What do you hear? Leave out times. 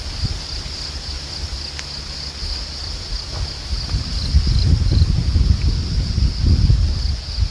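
Steady high-pitched chorus of insects.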